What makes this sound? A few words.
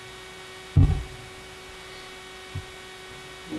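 electrical hum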